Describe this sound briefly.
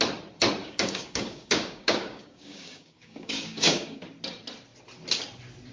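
Plasterboard being cut and handled on the sheet stack: a quick run of sharp knocks and scrapes.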